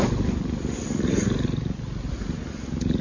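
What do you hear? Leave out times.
Domestic cat purring faintly, a low, continuous rumble.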